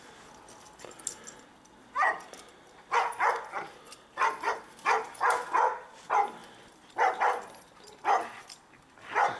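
A dog barking: about a dozen short, sharp barks in an uneven run, starting about two seconds in.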